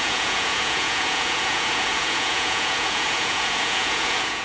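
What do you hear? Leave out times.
The stock cooler fans of two AMD Radeon HD 6870 graphics cards running at 75% speed.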